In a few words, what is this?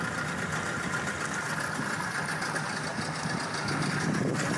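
outboard motor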